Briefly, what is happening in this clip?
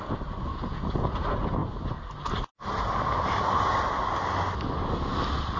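Wind buffeting the microphone over sea water around a boat.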